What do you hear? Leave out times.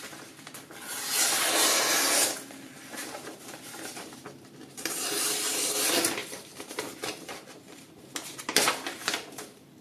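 Camillus folding knife blade slicing through paper.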